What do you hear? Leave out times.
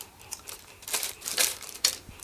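Metal spoon scooping thick barbecue sauce from a bowl and spreading it over cubed pork in a slow cooker: faint, irregular clicks and scrapes, with crinkling of the plastic slow-cooker liner.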